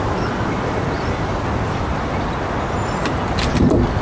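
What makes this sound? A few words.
thump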